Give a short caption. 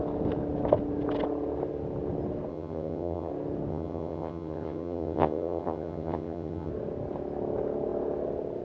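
Footsteps crunching on gravel.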